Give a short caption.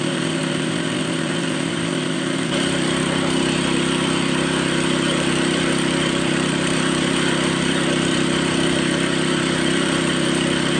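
An engine running steadily at an unchanging pitch.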